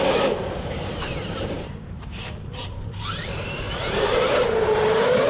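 Traxxas Sledge RC monster truck's brushless electric motor whining as it drives on asphalt. The whine fades in the middle, then rises in pitch and grows louder near the end as the truck accelerates.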